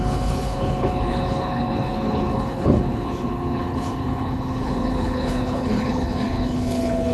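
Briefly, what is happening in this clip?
Cabin sound of a PKTS-6281.00 Admiral trolleybus under way: the electric traction drive gives a steady whine in several tones over a constant road rumble.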